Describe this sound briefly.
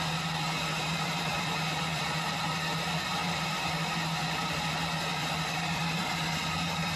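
Propane camping-stove burner on a 1 lb propane cylinder burning steadily under a pot of 500 ml of water that is close to the boil. A continuous, even rushing noise with a low hum beneath it.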